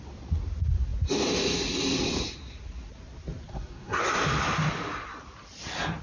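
A man's deep, audible breaths during chi gung exercise: a long breath about a second in, a stronger one around four seconds in, and a short one near the end, with faint low thumps before the first.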